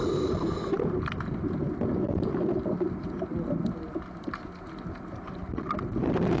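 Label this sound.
diver breathing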